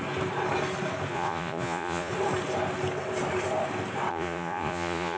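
Thick jaggery-and-tamarind candy syrup bubbling in a nonstick pan while a wooden spatula stirs it, faint, with small irregular taps and scrapes and one sharper tick a little under one and a half seconds in.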